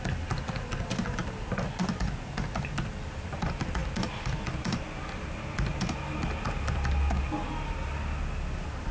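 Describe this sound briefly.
Computer keyboard typing.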